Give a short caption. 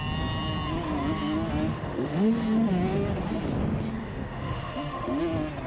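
Dirt bike engine revving hard and easing off again and again as it rides the track, its pitch climbing and falling many times, with other mini dirt bikes running close by.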